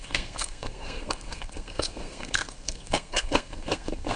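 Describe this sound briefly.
Close-miked eating of whole shell-on prawns: shells cracking and crunching, with steady chewing and crackling through the whole stretch.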